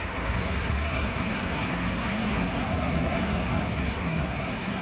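A TV demo reel's soundtrack over loudspeakers: a steady, dense, noisy rumble with a few faint held tones.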